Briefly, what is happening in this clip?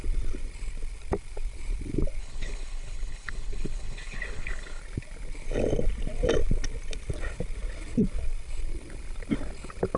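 Muffled underwater sound from a submerged camera: a low rumble and gurgling with scattered knocks and clicks.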